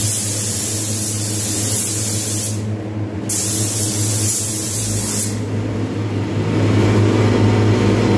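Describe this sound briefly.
Paint spray gun hissing in repeated passes, cut off briefly several times between passes.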